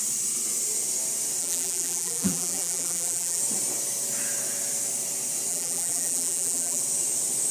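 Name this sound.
hiss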